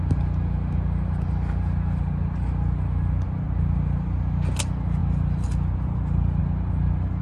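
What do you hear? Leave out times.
Steady low outdoor rumble, like distant traffic or wind on the microphone, with a few faint clicks.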